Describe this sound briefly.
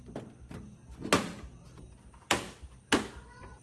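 Plastic front bezel of a PC tower case being pressed onto its steel chassis: a series of sharp clicks and knocks as the clips snap into place.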